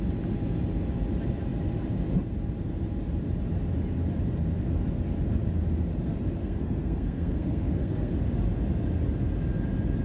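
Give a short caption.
Steady cabin noise inside an Airbus A320 descending on approach: an even low rumble of the jet engines and airflow.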